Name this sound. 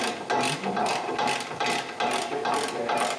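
ratchet wrench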